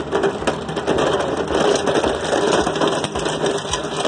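Neiko 53418A magnetic pick-up sweeper being pushed over grass and gravel: its wheeled bar rolls and rattles, with a dense irregular crackle of clicks as it picks up bits of metal such as roofing nails.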